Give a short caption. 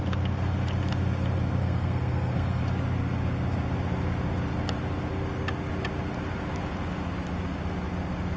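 A steady low engine drone, even in level.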